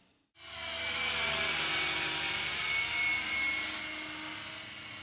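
Gaui Hurricane 425 electric RC helicopter in flight: a steady high whine from the brushless motor and drive, made of several pitched tones over the rotor noise. It starts abruptly about half a second in, after a moment of near silence, and eases slightly near the end.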